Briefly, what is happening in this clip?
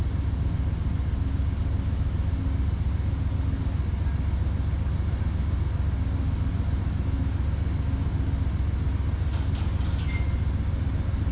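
Amtrak passenger train standing at the station with its diesel locomotives idling: a steady low rumble with a faint hum.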